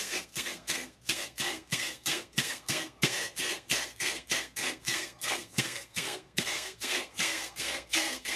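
Wire brush of a pipe-cleaning fitting brush twisted back and forth on the end of a copper water pipe: rhythmic scraping, about three strokes a second, that stops just before the end. It is scouring the copper bright for flux and solder.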